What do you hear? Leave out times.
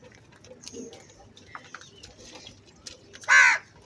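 A flock of house crows cawing.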